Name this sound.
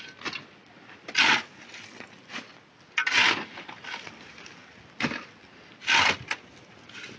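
shovel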